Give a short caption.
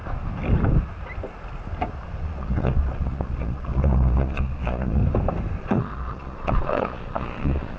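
Wind buffeting the camera's microphone in irregular gusts of low rumble.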